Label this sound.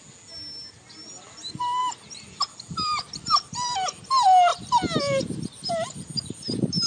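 dog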